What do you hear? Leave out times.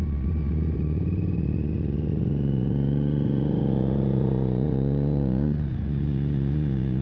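Harley-Davidson V-Rod's liquid-cooled V-twin accelerating.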